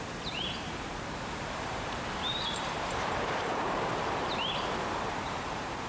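A bird chirping three times, short high notes about two seconds apart, over a quiet outdoor hiss. Wind on the microphone cuts off suddenly just after the start.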